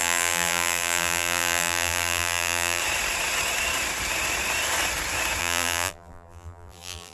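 Saker 20 V battery-powered mini chainsaw running at full speed and cutting through a thick pear-tree branch. It starts abruptly and stops suddenly about six seconds in.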